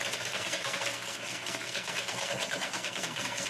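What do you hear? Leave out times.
Hand whisk beating a mixture in a plastic mixing bowl: a fast, steady run of clicking and scraping strokes against the bowl.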